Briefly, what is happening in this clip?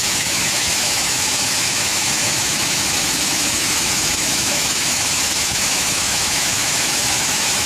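Water falling down a stepped stone cascade wall into a swimming pool: a steady, unbroken hiss of many thin sheets of water splashing.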